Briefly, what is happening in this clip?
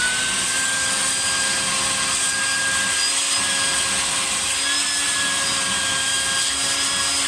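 Vacuum cleaner switched on.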